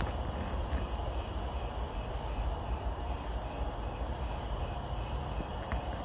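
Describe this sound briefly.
A katydid stridulating, rubbing its wings together: a steady, rhythmic high-pitched rasping call repeated without a break.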